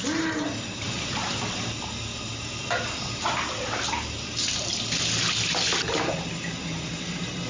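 Water scooped with a plastic jug and poured over a baby sitting in a plastic bucket: a few small splashes, then a louder pouring rush about four and a half to five and a half seconds in.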